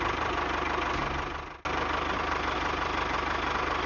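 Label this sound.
tractor engine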